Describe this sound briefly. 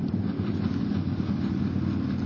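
Engine running steadily with an even, low drone.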